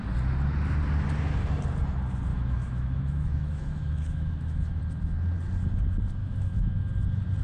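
A motor vehicle on the road alongside, its engine giving a steady low hum with tyre noise, fading out about six and a half seconds in.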